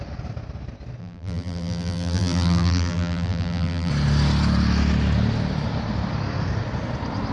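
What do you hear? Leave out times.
Road traffic passing close by.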